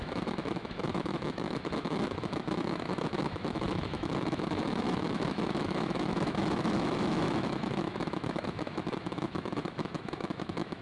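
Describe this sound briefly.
Aerial fireworks display.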